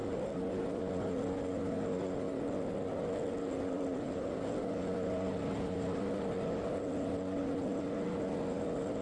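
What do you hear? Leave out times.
Leaf blower running steadily at a constant pitch, blowing wet grass clippings off a path.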